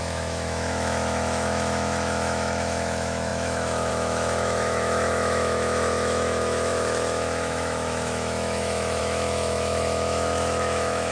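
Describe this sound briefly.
Small engine of a knapsack power sprayer running steadily at working speed while it blows out spray mist.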